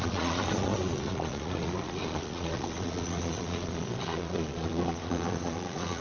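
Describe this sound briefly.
Truck engines on a muddy road: a dumper truck's engine running as it drives through.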